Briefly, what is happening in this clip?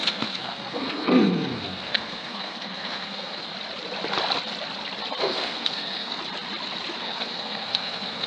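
Shallow stream running over stones, with scattered splashes from wading through it in wellington boots.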